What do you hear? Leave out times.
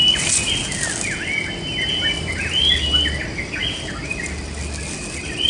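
Forest birds calling over and over.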